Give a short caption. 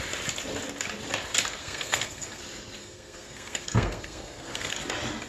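A puppy tearing and pulling at a wrapped present with its mouth: irregular rustling and crinkling of wrapping paper.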